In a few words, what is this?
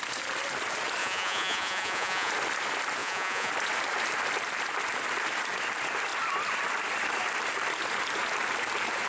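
applause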